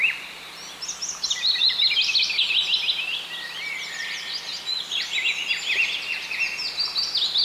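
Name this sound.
bird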